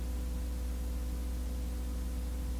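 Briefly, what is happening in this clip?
Steady electrical buzz with hiss, the transfer noise of a silent film: a low hum with a few fixed higher tones above it, unchanging throughout.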